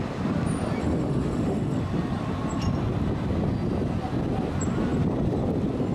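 Hankai Tramway Mo 701-type tram rolling slowly into a street stop, its wheels running on the embedded rails, over a steady noise of city traffic.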